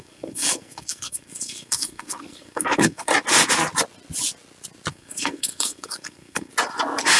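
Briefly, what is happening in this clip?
Topps baseball trading cards being handled and sorted by hand: a quick, irregular run of clicks and scrapes of card stock sliding and tapping.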